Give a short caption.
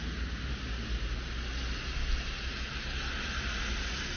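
Rain falling steadily on an umbrella, an even hiss of drops over a low rumble.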